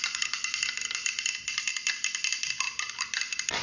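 Spoon stirring chia seeds in water in a glass, clinking rapidly against the glass wall, many quick clinks a second, stopping shortly before the end.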